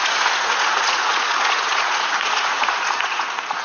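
Congregation applauding faintly, dying away toward the end.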